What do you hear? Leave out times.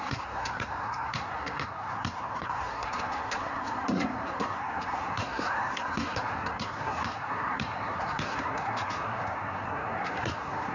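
A basketball bouncing on a concrete driveway.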